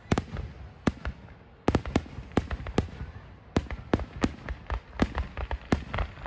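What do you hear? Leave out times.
Aerial fireworks shells bursting in a rapid, loud barrage of booms and crackles, with a few brief lulls between waves.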